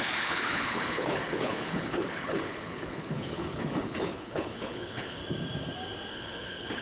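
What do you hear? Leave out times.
Keikyu Deto 11/12 electric works cars rolling slowly over switches and rail joints.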